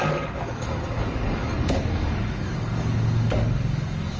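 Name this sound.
vehicle horn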